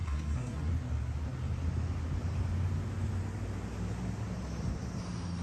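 A motor vehicle's engine running close by: a steady low rumble.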